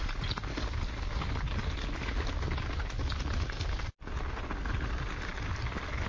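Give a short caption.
Wind buffeting the microphone of a bike-mounted action camera, with the rattle and clatter of a mountain bike descending a rough trail at speed.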